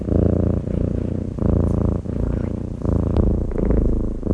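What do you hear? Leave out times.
Kitten purring.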